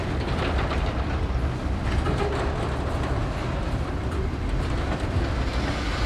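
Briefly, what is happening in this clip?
A train rolling past close by: a steady, heavy rumble of wheels on rail, with scattered clicks from the wheels over the track.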